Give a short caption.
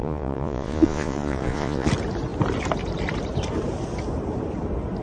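Steady rush of a shallow river running over stones, mixed with wind on the microphone.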